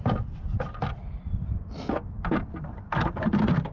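Plastic air cleaner housing and intake duct of a 2002 Chevrolet S-10 being handled and fitted back into place: a string of hollow plastic knocks and clatters, coming thickest and loudest in a quick cluster near the end.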